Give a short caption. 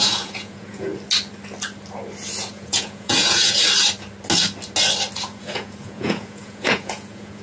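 Metal spoon scraping and clinking against a stainless steel plate as fried rice is gathered up, with sharp clicks spread through and short rasping scrapes, alongside close chewing.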